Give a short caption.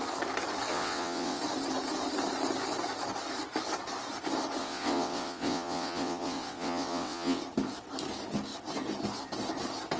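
Toilet brush scrubbing the inside of a porcelain toilet bowl in sudsy water: a steady, scratchy rub of bristles on the bowl.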